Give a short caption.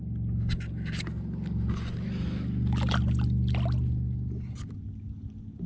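Splashing and sloshing water with a few sharp knocks as a small largemouth bass is lowered over the side of a small boat and released, over a steady low hum.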